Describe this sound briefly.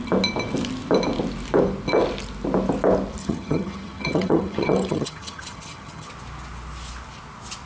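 Hands mixing raw sliced beef and garlic slices in a stone bowl.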